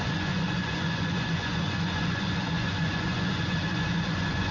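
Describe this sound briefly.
HP ProLiant DL380p G8 server's cooling fans whining steadily while the server boots through its power and thermal calibration.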